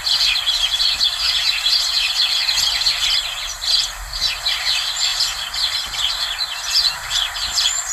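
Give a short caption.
Birds chirping continuously, many short calls overlapping, over a steady hiss.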